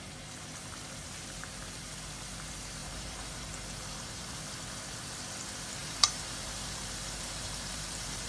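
Samosa-sheet-wrapped chicken skewers deep-frying in hot oil, a steady sizzle that slowly grows louder as they settle in. A single sharp click sounds a little after six seconds in.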